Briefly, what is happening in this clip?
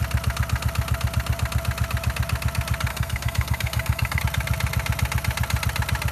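Turbocharged 500 cc Lombardini diesel engine in a converted Honda CB500 motorcycle idling with a steady, even beat.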